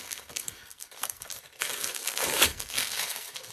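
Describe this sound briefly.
Plastic shrink-wrap crinkling as it is torn and peeled off a Blu-ray case.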